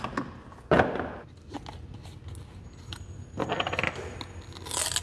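Plastic coolant reservoir cap of a Ford F-150 SVT Lightning being unscrewed and handled: scattered clicks and rattles, with a sharper knock about a second in and a short scraping hiss near the end.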